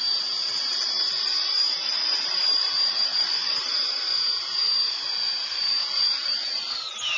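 Hausler 450 v2 electric RC helicopter hovering, its motor and rotors giving a steady high whine that falls away quickly near the end as it spools down. The pilot suspects something loose in the tail.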